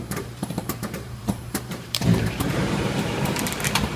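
Automated agitated immersion parts washer running with a steady low hum and a few sharp clicks; about two seconds in, a louder steady rushing noise starts up, like a pump or blower coming on for the next stage.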